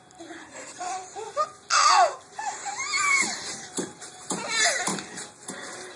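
Baby girl squealing and babbling in short, high, gliding bursts, the loudest about two seconds in. In the second half, light knocks come about twice a second as she bounces in the jumper.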